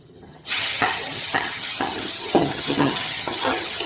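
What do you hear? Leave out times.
Tadka for dal frying in hot oil in a kadai.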